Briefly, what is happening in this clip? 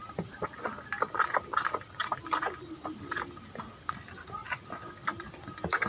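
Calf suckling at a cow's teat: quiet, irregular wet smacking and clicking from its mouth.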